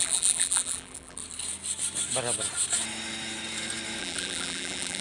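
Hand wire brush scrubbing rust off an old steel bench vise in quick back-and-forth strokes for about the first three seconds. After that a steady hum carries on.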